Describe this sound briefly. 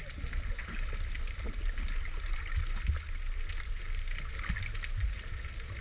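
Muffled underwater water rumble and sloshing against a waterproof camera housing as a snorkeler moves, with a few dull knocks.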